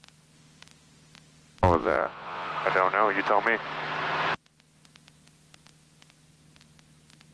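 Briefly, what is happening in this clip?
Cockpit headset intercom audio: three short bursts of radio-like speech, each cutting in and out abruptly, over a steady low hum and faint static hiss.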